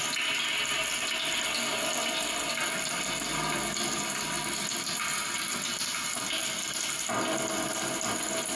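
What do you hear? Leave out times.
Experimental noise performance played on amplified kitchen objects and popping candy: a dense fizzing, crackling hiss with faint steady high tones.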